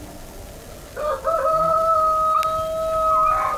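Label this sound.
rooster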